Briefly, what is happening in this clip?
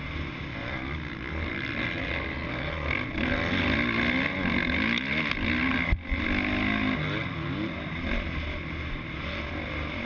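Dirt bike engine heard close up from the bike itself, revving up and down through the throttle over the track, with wind noise.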